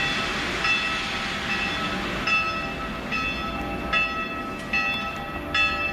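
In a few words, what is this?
bell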